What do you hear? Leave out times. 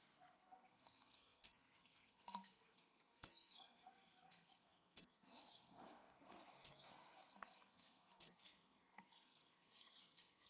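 Baby hummingbird chipping.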